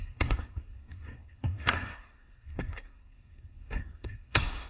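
Irregular knocks and clanks of tools and metal parts being handled against the awning's metal housing and mounting bracket, about seven in five seconds, some ringing briefly.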